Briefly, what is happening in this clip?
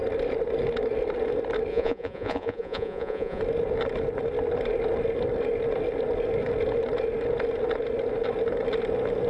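Bicycle rolling along an asphalt bike path, heard from a bike-mounted action camera: a steady drone of tyres and riding noise, with scattered knocks and rattles from bumps in the pavement.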